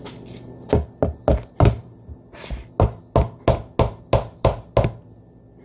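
Knife chopping on a cutting board: a run of about a dozen sharp strikes, roughly three a second, then a few more near the end.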